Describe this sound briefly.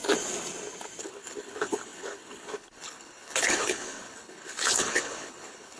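Raw cucumbers being bitten into and chewed, a string of crisp crunches at uneven intervals.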